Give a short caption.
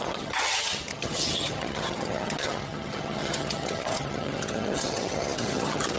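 Packing tape being pulled off its roll in short rasping tears and pressed down by hand onto a sheet, with scattered clicks and rustles.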